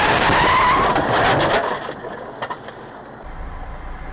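A car skidding out of control, with a wavering tyre squeal over loud road noise, for about two seconds. After that the sound drops to a quieter, steady rumble from inside a car.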